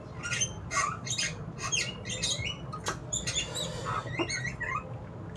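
Small birds chirping: quick high chirps and squeaks, several a second, some sliding in pitch. A soft low knock near the end.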